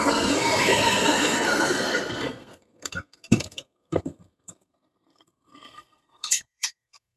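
MAP gas torch flame hissing steadily on the mold, stopping abruptly just under two and a half seconds in; after that, only a few faint scattered clicks and light clinks.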